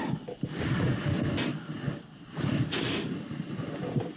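Small clicks and knocks of hands and tools working on a gas boiler's gas valve and its fittings, with a short rushing noise about three seconds in.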